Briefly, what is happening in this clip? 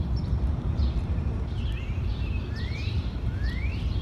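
Wild birds chirping and calling: many short chirps and quick rising notes, repeated, over a low steady rumble.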